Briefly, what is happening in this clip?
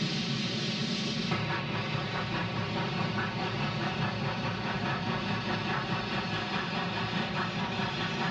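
Norfolk & Western articulated steam locomotive working under load, its exhaust beating in a steady, rhythmic chuff over a continuous roar.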